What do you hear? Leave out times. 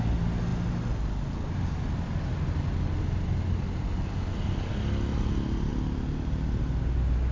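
Road traffic passing: a steady rumble of cars and heavier vehicles.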